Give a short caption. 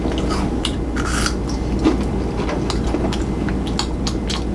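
Crunchy snack chips being bitten and chewed: a scatter of short, sharp crunches.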